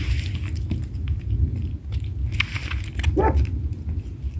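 Bear cub eating from a plate, with wet chewing and biting and a few sharp clicks about two and a half seconds in, over a low steady rumble. A brief rising note sounds about three and a half seconds in.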